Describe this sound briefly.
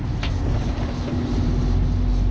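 Fishing boat's engine running steadily with a low hum and a constant drone, under wind and water noise, with a couple of short clicks.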